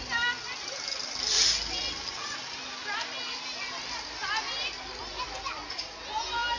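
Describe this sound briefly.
Children's voices at play, chattering and calling.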